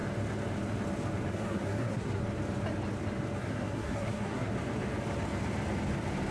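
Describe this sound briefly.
Heavy farm machinery running steadily.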